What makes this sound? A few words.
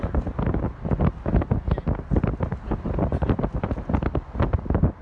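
wind noise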